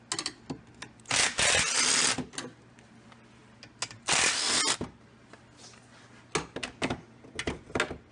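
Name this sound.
ratchet wrench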